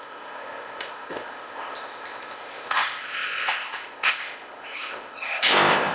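Soft clicks and rustles of playing cards being handled at a table, then near the end a loud bang with a deep thud as a door is slammed shut.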